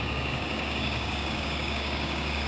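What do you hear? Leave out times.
Concrete pump truck running while pumping concrete up its boom: a steady heavy machinery din with a constant hum.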